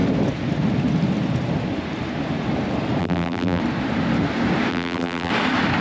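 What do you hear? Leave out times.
Wind buffeting the camera microphone as a low, steady rumble over street noise.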